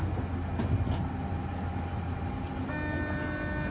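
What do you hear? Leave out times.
Osaka Metro Nanko Port Town Line rubber-tyred automated train running slowly on its elevated guideway, heard from inside the car: a steady low hum with running noise.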